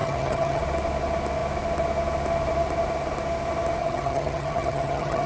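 A 1946 Ercoupe 415-C's piston engine and propeller running at a steady pitch, a constant hum with a few fixed tones over a low rumble.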